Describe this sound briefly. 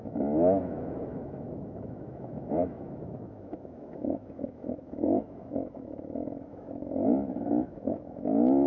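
KTM 250 EXC two-stroke enduro motorcycle engine revving up and down as it is ridden over rough dirt trail. The pitch repeatedly climbs and drops with the throttle.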